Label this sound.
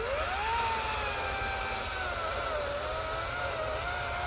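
chainsaw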